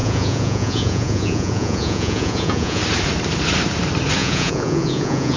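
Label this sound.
bird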